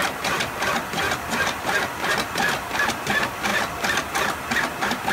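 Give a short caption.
Motors of a gantry pen-plotting machine driving the pen across paper.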